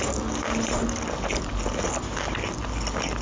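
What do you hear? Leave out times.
Close-miked chewing of a mouthful of sushi roll: irregular wet mouth clicks and crunches as it is chewed.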